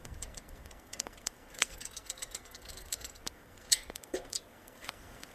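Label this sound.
campfire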